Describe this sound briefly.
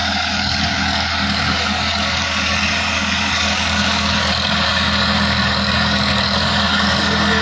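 Sonalika DI-50 RX Supreme tractor's diesel engine running steadily as it pulls a tillage implement through the field, growing louder as it comes closer.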